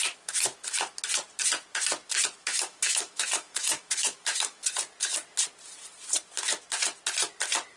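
A deck of oracle cards being shuffled by hand: a quick, regular series of crisp card slaps, about four a second, with a short lull about five and a half seconds in.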